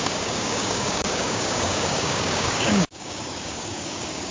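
Steady rush of falling water from a 100-foot waterfall. About three seconds in it cuts off suddenly and gives way to a quieter, even flow of shallow water running over pebbles.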